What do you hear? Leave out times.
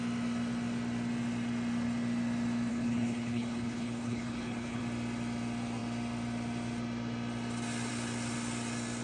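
Rice husk and bran grinding machine running steadily as husks are fed through it, with a constant hum.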